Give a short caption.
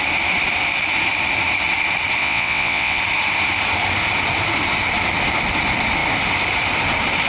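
Freefall wind rushing over a helmet camera's microphone: a loud, steady rush of air as the skydiver falls.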